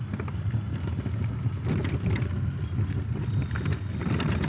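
Rickshaw riding along a street: a steady low rumble with scattered rattles and knocks, the loudest a little past one and a half seconds in and again near the end.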